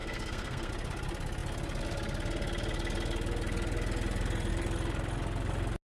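Massey Ferguson tractor's diesel engine running on the move, heard from the driver's seat: a loud, steady, fast engine beat that cuts off suddenly near the end.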